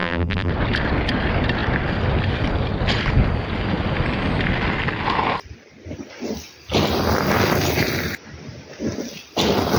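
Wind rushing over a handlebar camera's microphone as a mountain bike rides down a dirt trail, with small clicks and knocks from the bike on the ground. About halfway through this gives way to quieter stretches broken by loud surges of wind noise.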